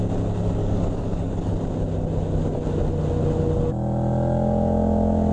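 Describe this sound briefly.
Yamaha motorcycle engine running under way, heard from the rider's seat with wind rush, its note repeatedly climbing as the throttle opens.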